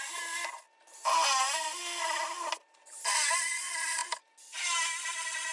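Cordless DeWalt drill boring into porcelain wall tile in four short runs with brief stops between them; each run is a steady whine, dipping briefly in pitch as the bit bites in the second run.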